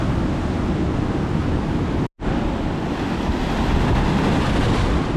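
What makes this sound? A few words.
ocean waves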